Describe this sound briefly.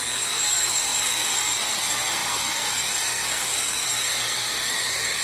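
Electric heat gun running on high, its fan blowing steadily with a thin high whine. The rush swells and fades slightly as the gun is swept back and forth over fiberglass to warm the resin and make it cure faster.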